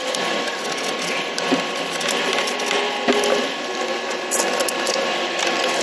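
Hands handling and sliding thin paper discs over a cardboard board: soft paper rustling and scuffing with scattered light taps and clicks.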